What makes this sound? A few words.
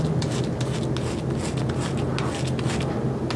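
razor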